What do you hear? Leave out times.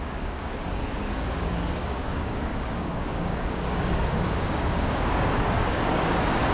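Road and traffic noise of a car driving, a steady rush with a low rumble.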